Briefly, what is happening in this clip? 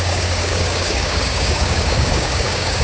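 Rain-swollen stream water flowing steadily, a continuous rush of running water over a low rumble.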